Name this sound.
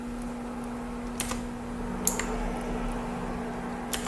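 button clicks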